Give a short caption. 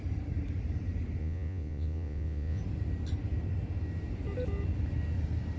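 Steady low background rumble with a faint steady high tone and a few faint clicks.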